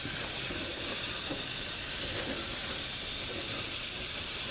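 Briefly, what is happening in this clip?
Steady hiss of escaping steam from a 2-6-6-2 articulated steam locomotive, engine 1309, as it moves slowly with its passenger train.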